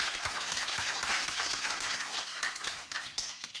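Audience applauding: many hands clapping at once, thinning a little near the end.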